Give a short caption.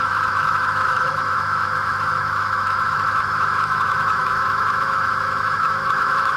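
A motorcycle's engine running at a steady cruise while riding, with road and wind noise, picked up by the bike-mounted dashcam's own microphone. The drone stays even throughout.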